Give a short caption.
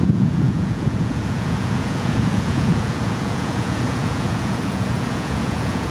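Miniature steam locomotive hauling a passenger train on ground-level track.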